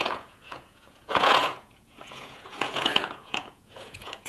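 Handling noise: a few short bursts of rustling and crinkling with small clicks, the loudest about a second in.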